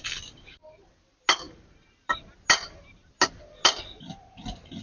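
A whole husked coconut struck hard with a handheld tool to crack it open: four sharp knocks, half a second to a second apart, then lighter clicks and scraping near the end.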